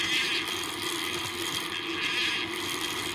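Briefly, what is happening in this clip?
Steady rushing wind and tyre-on-road noise from a road bicycle being ridden, heard through a bike-mounted camera, with a constant low hum beneath.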